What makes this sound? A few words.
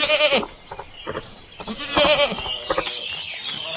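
farm animals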